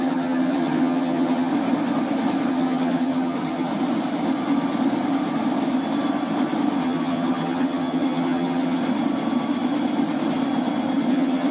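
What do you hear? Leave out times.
Two-bladed turbine helicopter running on the ground at idle, rotor turning.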